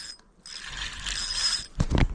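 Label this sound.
fishing reel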